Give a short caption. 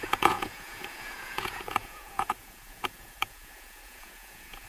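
Wind buffeting an action camera's microphone during a low tandem paraglider flight, a steady rumbling hiss.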